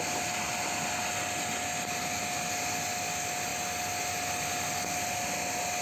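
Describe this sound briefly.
Small electric pressure washer running steadily with a constant whine while its water jet hisses against an AC condenser coil.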